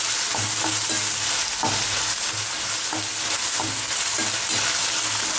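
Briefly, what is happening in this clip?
Chopped onions and capsicum sizzling in hot oil in a stainless steel kadai as they are sautéed, stirred and scraped with a steel slotted spoon that clinks often against the pan.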